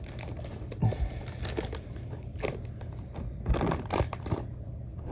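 A trading card pack being opened: faint crinkling and tearing of the wrapper and light rustles and clicks of the cards being handled, with a few sharper crackles about three and a half seconds in.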